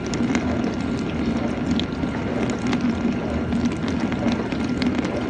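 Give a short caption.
GE dishwasher running mid-cycle: a steady hum from its pump with water spraying and sloshing inside the tub.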